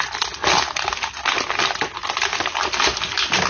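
A thin clear plastic packaging bag crinkling as an action-figure part is pulled out of it: a dense, uneven run of sharp crackles.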